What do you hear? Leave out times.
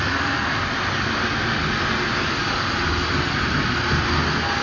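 A vehicle engine idling steadily.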